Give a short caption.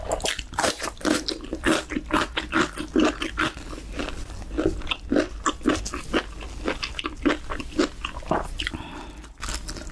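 Close-miked chewing and crunching of crispy fried chicken, with repeated sharp bites into the crust.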